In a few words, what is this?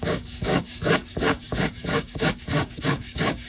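pencil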